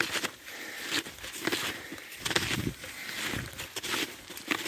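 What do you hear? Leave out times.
Snowshoes crunching in deep snow, step after step at a walking pace.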